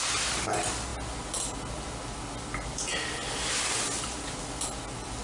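A few scattered clicks from a computer mouse over a low steady hum, with a brief soft rush of noise around the middle.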